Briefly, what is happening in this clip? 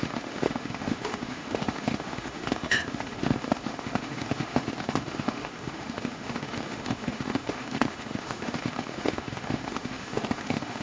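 Heavy rain drumming on a tent's fabric, heard from inside the tent: a dense, irregular patter of drops over a steady hiss.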